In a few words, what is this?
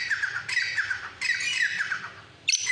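grey francolin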